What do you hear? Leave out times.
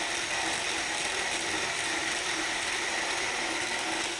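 Cordless motorized dental float grinding down a horse's teeth.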